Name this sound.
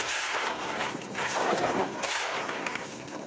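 shovel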